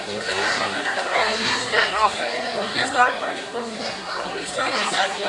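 Several people talking at once in overlapping conversation, too jumbled to make out the words.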